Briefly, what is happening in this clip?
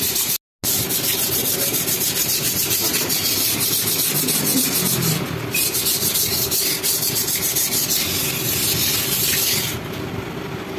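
Hand rubbing on the metal of a tractor clutch part, a hissing scrape over a constant hum.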